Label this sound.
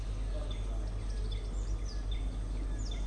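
bird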